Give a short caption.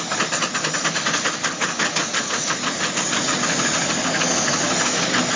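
Several steam traction engines working hard, their exhaust beats chuffing in rapid, overlapping succession over a steady hiss of steam.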